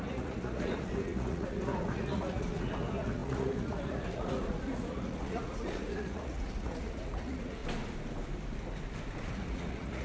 Clermont-Ferrand, France - Clermont-Ferrand station
Taking the train in the Clermont-Ferrand station, on a quiet thuesday morning.